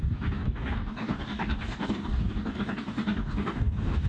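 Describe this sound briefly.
Steam locomotive under steam passing close with its train of coaches, the exhaust chuffing and hissing over the wheels running on the rails.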